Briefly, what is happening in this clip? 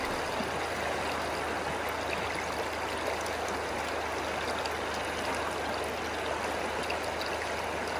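Shallow river water running over and around rounded stones along the bank, a steady, even rush.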